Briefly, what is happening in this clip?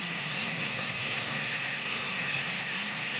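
Wood lathe spinning a walnut burl blank while a hand-held turning tool cuts it, a rough, uneven cutting noise.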